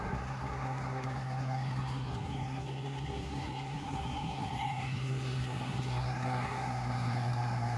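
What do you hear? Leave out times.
Tractor diesel engine running as it drives a rotavator through the soil, with a steady high whine over the engine.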